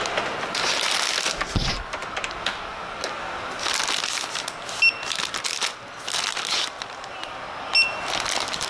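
Plastic bags of caramel popcorn crinkling and crackling as they are handled at a shop checkout, with a dull thump near two seconds in. Two short barcode-scanner beeps sound about five and eight seconds in.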